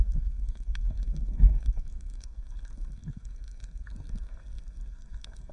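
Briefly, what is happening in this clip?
Underwater sound picked up by a camera held beneath the surface: a steady, muffled low rumble of moving water with many scattered sharp clicks and crackles.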